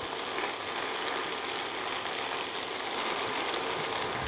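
Chicken and vegetables frying in a wok, a quiet steady sizzle.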